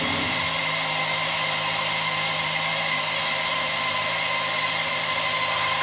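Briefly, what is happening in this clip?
Electric power tilt and trim pump motor on a 1978 Johnson Stinger 75 outboard running with a steady whine as the outboard is tilted, working in freshly added trim fluid.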